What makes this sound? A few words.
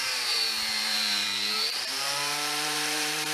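angle grinder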